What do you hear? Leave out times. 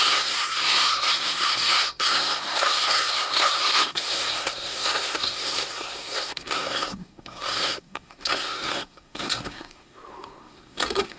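Hand-cranked ice auger's steel blades rasping and scraping as they cut down through the lake ice, pulsing with each turn of the crank.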